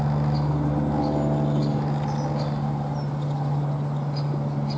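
A steady low hum, with small birds chirping now and then in short high notes.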